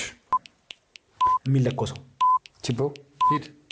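Countdown timer beeping once a second, four short beeps of one pitch, with men talking between them.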